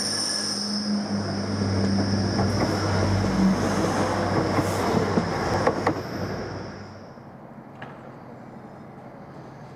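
A train running past on the rails: a dense rumble of wheels with a steady high whine, a low hum and scattered clicks, dying away about six and a half seconds in to a quieter steady background.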